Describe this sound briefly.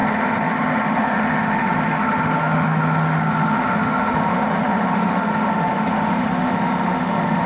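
Automatic wood bead-making lathe running, its motor and spinning spindle giving a steady hum of several even tones as the cutter turns beads from a wooden dowel.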